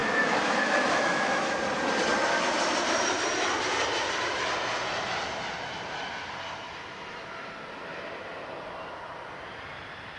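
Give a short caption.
Airbus A320-200 twin jet engines at approach power as the airliner flies low overhead on final approach.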